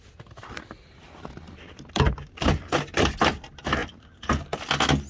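Keys jangling and a truck's driver door being opened: a run of sharp knocks and rattles starting about two seconds in.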